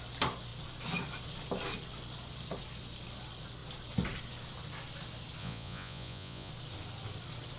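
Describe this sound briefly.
Steady hiss of running water with a low hum behind it, and a handful of sharp knocks and taps from a knife and fish being handled on a plastic cutting board.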